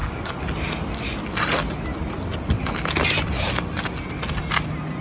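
Sneakers shuffling and scuffing on asphalt during boxing sparring, with a few sharp thuds of boxing gloves landing, the loudest about a third of the way in and near the end, over a steady low rumble.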